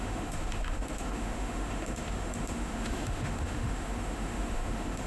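Typing on a computer keyboard: short, sharp keystroke clicks at irregular spacing, a few bunched together, with short pauses between.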